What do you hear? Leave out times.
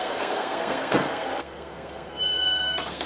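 Diesel multiple unit train sounds in a few spliced clips: the engine and carriage running, with abrupt changes between clips.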